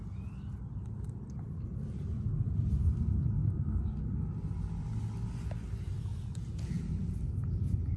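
Low, fluctuating rumble of wind buffeting the microphone, with a couple of short bird chirps at the start and again near the end.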